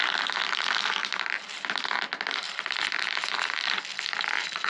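Tokyo Marui 6 mm plastic airsoft BBs being poured into a BB sizing gauge with graded holes, rattling as a dense stream of small clicks. The rattle is the BBs being sorted by size through the holes.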